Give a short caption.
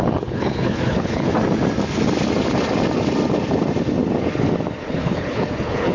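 Amtrak passenger train passing close at speed.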